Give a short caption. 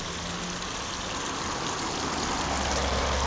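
Shallow stream trickling over a small drop in its stone-lined channel.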